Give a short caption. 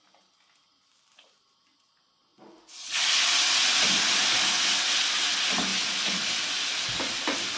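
Wet, just-boiled rigatoni dropped into a pan of hot rendered guanciale fat.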